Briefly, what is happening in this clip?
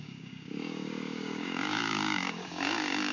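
Dirt bike engine revving in repeated surges, the throttle opening and closing as it is ridden over dirt hills.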